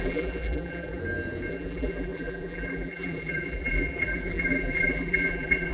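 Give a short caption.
Stainless-steel passenger cars of a train rolling past, giving a steady low rumble of wheels on rail. A level-crossing warning bell rings steadily over it.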